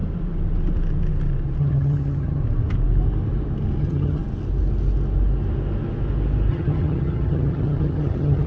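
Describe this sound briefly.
Car driving, heard from inside the cabin: a steady low engine and road rumble.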